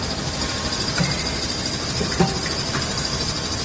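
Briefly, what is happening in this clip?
Automatic inline piston filling and screw capping machine for oil bottles running: a steady mechanical hum and hiss, broken by a few sharp clicks and knocks from its pneumatic actions.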